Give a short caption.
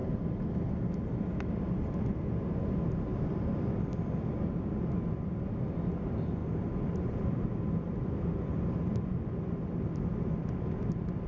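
Airliner cabin noise in an Airbus A330 on descent: the steady roar of the Rolls-Royce Trent 700 engines and rushing air, heard from a window seat beside the engine, deep and even, with a faint steady hum above it.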